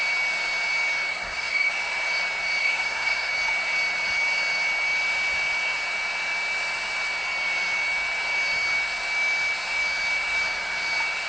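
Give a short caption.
Hot-air heat gun blowing steadily while shrinking heat-shrink tubing, a constant rush of air with a steady high-pitched whine from its fan motor.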